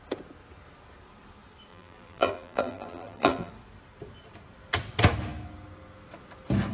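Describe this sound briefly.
Sharp clicks and knocks as a plastic food container and a microwave door are handled.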